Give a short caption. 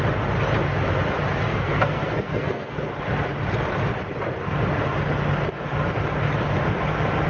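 Off-road vehicle's engine running as it drives a rough dirt trail, over the noise of the ride.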